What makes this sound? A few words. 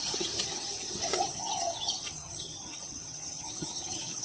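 insects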